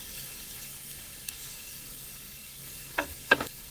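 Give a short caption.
Vegetables sizzling as they stir-fry in a nonstick frying pan, being turned with a spatula, with a few sharp knocks of the utensil against the pan.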